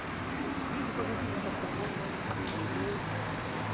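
Street traffic noise with a vehicle engine running steadily, and indistinct voices of people talking in the background.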